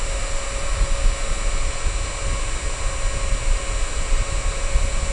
Sound effects > Other mechanisms, engines, machines
MACHFan-Blue Snowball Microphone, MCU Handheld, Turn On, Run at 3 Speeds, Off Nicholas Judy TDC
A handheld fan turning on, running and turning off in three speeds.
Blue-Snowball, turn-on, handheld, run, turn-off, fan, high-speed, low-speed, Blue-brand, medium-speed